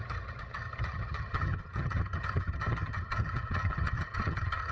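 Paramotor engine and propeller running steadily during launch as the wing is pulled up overhead, getting louder about one and a half seconds in, with uneven low rumble under it.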